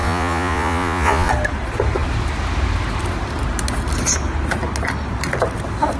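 Hard plastic vacuum storage container being closed by hand: two sharp plastic clicks, then a scatter of lighter clicks and taps as the push-button cap is pressed down onto the jar.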